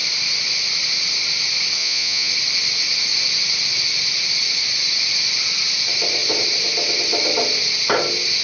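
A steady, high-pitched chorus of insects buzzing without a break. A faint pitched call or voice comes about five and a half seconds in, followed by a single sharp click.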